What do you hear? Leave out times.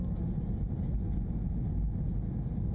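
Airbus airliner cabin noise during the approach: a steady, low rumble of engines and rushing air, heard inside the cabin at a window seat.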